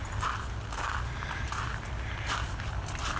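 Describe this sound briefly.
Irregular crunching and crackling of ice, many sharp clicks at uneven spacing, over a low steady rumble.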